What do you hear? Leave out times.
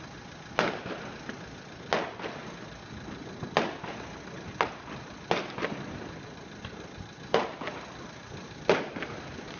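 A loud firework cake going off.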